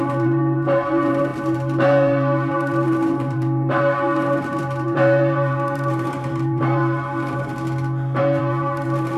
la cloche appelle les fidèles pour la messe de 9h00
the bell calls the faithful for the Mass of 9:00